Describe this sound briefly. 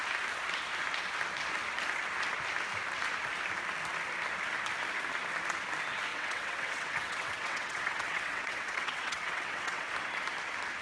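A large audience applauding, a dense, steady mass of clapping.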